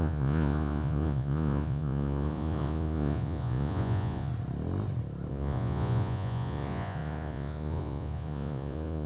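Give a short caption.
250 cc adventure motorcycle engine: a few short sputters.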